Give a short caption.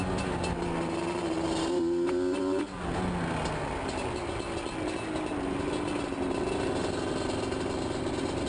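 Yamaha Banshee quad's parallel-twin two-stroke engine, fed by a single Trinity 2-into-1 carburetor, pulling along the road under way, with steady wind rush.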